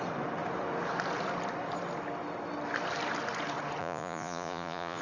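Steady low drone of distant traffic on the Forth bridges carried across the water, over a constant wash of estuary noise. A few brief high chirps that fall in pitch come near the start and twice near the end.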